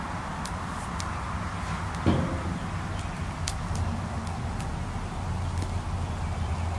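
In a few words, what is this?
ambience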